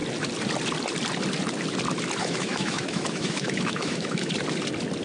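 A dog wading through shallow water over stones: a steady wash of water with many small sharp splashes from its paws.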